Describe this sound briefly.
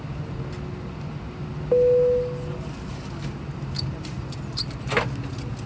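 Steady cabin hum inside an Airbus A320 after landing.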